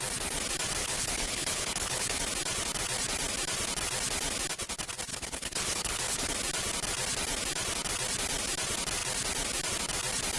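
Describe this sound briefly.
Spirit box app sweeping through FM frequencies every 100 ms, giving continuous radio static.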